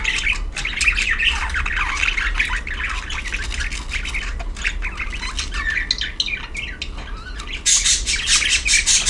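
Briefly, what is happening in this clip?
Budgerigar chattering in bursts of rapid, scratchy clicking notes.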